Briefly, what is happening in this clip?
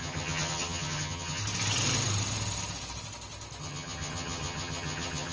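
Royal Enfield Twinspark 350 single-cylinder UCE engine being started.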